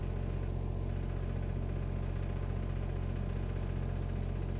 Sound from portable generator used to power lights for REAL WC soccer field.